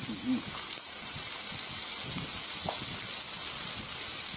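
Beef slices and shrimp sizzling on an electric indoor grill, a steady hiss.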